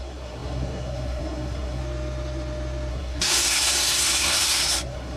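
Flux-core welding arc on thin mild-steel exhaust pipe, starting about three seconds in and crackling for about a second and a half before stopping. The run is too hot for the thin pipe, as the welder judges it just afterwards.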